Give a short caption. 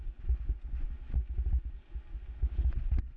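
Mountain bike rolling over a rough dirt singletrack, heard through a GoPro: a constant low rumble of wind on the microphone with irregular thumps and rattles as the bike hits bumps in the trail.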